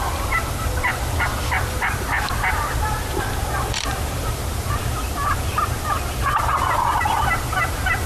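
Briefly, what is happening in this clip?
Wild turkeys gobbling, faint and repeated, their rapid rattling calls coming back several times. A few sharp clicks stand out above them.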